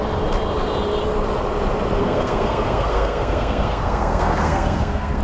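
Yamaha MT-15's 155 cc single-cylinder engine running at a steady cruising speed, mixed with strong wind rush over the microphone and tyre and road noise.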